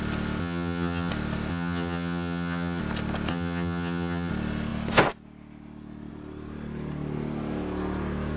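Yamaha MZ80 engine of a small inverter generator running steadily with its smart throttle off, at its higher fixed speed. About five seconds in there is a sharp click, after which the hum drops abruptly and then builds back to a steady level.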